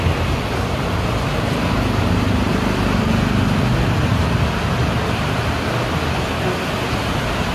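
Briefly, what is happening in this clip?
Heavy rain falling steadily, a dense, even hiss with no let-up.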